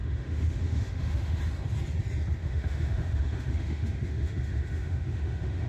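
Freight train's boxcars and covered hopper cars rolling past: a steady low rumble of steel wheels on rail.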